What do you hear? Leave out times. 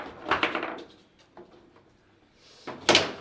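Foosball play.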